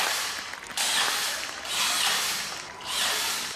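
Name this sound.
drywall screwdriver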